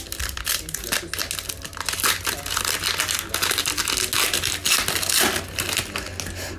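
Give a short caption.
Foil wrapper of a 2019-20 Illusions basketball card pack being torn open and crinkled by hand.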